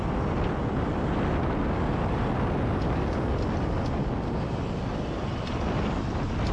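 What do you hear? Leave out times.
Electric dirt bike under way on a gravel trail: heavy wind buffeting on the microphone with tyre and gravel rumble.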